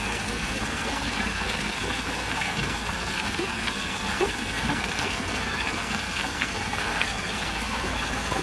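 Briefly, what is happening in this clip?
Steady trickling of running water.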